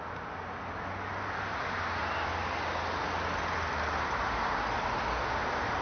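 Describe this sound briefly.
Street traffic: cars passing on a multi-lane road in a continuous wash of tyre and engine noise.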